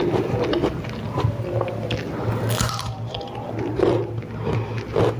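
Biting into and chewing slices of raw ambarella (kedondong) fruit, a very crunchy, crisp flesh: irregular crunches, with the loudest bite about two and a half seconds in and another about a second and a half later.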